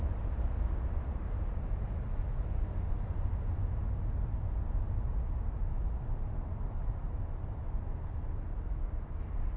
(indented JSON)
{
  "title": "Crossland Rd, Reading, UK - Reading Quaker Meeting House Graveyard",
  "date": "2017-11-08 12:40:00",
  "description": "A ten minute meditation in the graveyard behind the Quaker Meeting House in Reading. (Sennheiser 8020s spaced pair with SD MixPre6)",
  "latitude": "51.45",
  "longitude": "-0.97",
  "altitude": "44",
  "timezone": "Europe/London"
}